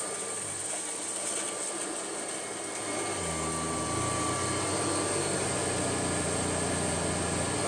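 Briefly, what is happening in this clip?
Kirby Legend II upright vacuum cleaner running with a steady high whine, its motor note shifting a few times as it is pushed over a mat, picking up spilled mess.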